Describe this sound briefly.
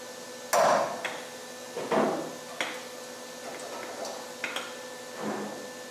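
Scattered metal knocks and clanks, about ten of them and irregularly spaced.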